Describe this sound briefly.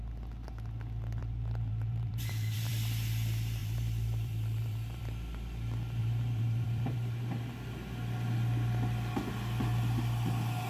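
PESA 620M diesel railbus coming in along the platform track, its diesel engine a steady low drone that grows louder as it draws near.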